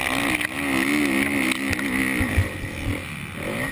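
Motocross bike engine at racing speed, heard close from the bike itself, its pitch wavering up and down as the throttle is worked, a little quieter in the last second or so.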